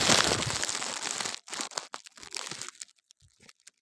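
Loud rustling and crinkling right against the microphone, heaviest in the first second and a half, then scattered crackles that die away about three seconds in: a plastic parcel mailer and clothing being handled close to the phone.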